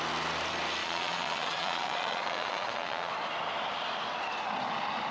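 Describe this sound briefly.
Busy highway traffic.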